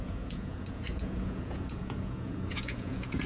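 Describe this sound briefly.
Light clicks and clatter of small plastic mouse parts being handled with metal tweezers at the scroll-wheel assembly.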